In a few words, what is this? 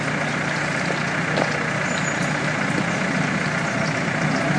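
livestock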